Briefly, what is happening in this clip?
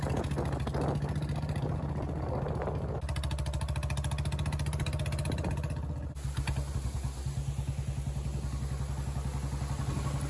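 Motorcycle engine running steadily under way on a rough gravel track, recorded from the rider's seat, with a couple of brief dips in the engine note.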